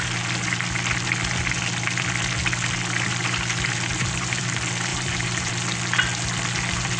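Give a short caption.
A pork and shrimp-paste stew boiling in a stainless pan on the stove: a steady bubbling and sizzling, with a few light clicks as eggplant slices are set in the pan. A low steady hum sits underneath.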